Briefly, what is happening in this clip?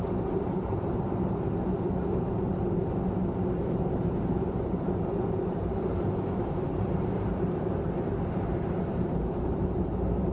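A 2017 Honda N-BOX Custom kei car's 660 cc turbocharged three-cylinder engine running at a steady cruise on an expressway, its low drone blended with tyre and road noise.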